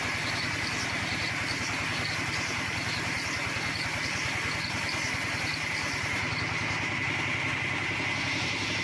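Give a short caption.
Sawmill band saw running steadily with a high whine as it rips a log into planks, while its drive hums underneath.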